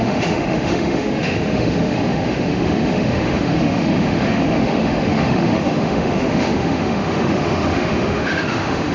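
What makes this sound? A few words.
train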